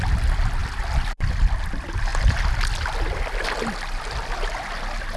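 Fast-flowing muddy floodwater rushing and rippling past in a shallow stream, a steady noisy wash with a low rumble underneath.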